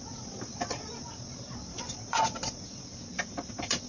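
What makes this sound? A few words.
cooking utensils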